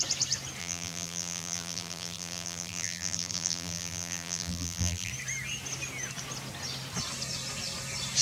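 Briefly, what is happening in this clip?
Bush ambience: birds chirping and a steady high-pitched insect drone that pulses in places, over a steady low hum.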